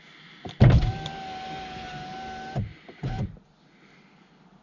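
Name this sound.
power window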